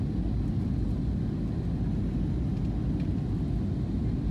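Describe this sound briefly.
Steady cabin noise inside an Airbus A320-family jetliner in flight: the even, low rumble of the jet engines and the airflow over the fuselage, heard from a window seat.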